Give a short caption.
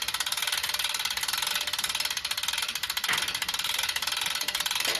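Hand-cranked cable winch ratcheting as it hauls up a hog trap's gate.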